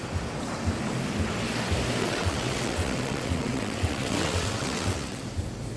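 Small waves washing up a sandy beach, the hiss of one wash swelling and peaking about two-thirds of the way through. A soft low thud repeats about twice a second underneath.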